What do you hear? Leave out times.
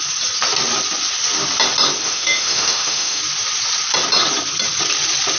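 Fried rice sizzling in a steel pan while a spatula stirs and scrapes through it, with scattered light knocks of the spatula against the pan.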